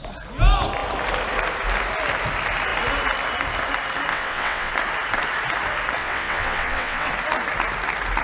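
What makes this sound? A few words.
crowd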